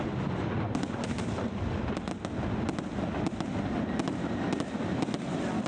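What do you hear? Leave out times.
Aerial fireworks in a professional display.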